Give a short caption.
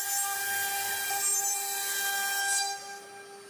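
Water-cooled spindle of a 1325 CNC router running with a steady whine as its bit routes grooves into a wooden board, with a hiss from the cutting.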